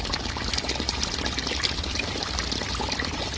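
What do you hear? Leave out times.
Steady rain falling, a dense even patter of many drops.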